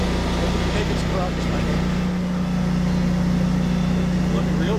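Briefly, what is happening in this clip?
An engine or motor running at a steady speed: a loud, constant low drone that holds without change.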